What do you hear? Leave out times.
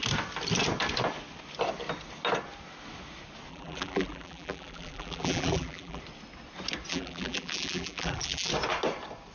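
Metal ratchet buckles and hooks of cargo ratchet straps being worked by hand on a truck's load of metal profiles: irregular clanks, rattles and clicks, some ringing briefly, with short pauses between them.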